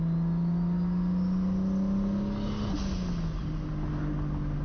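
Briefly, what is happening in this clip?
Straight-piped, big-turbo 2JZ inline-six of a MKIV Toyota Supra driving through the gears.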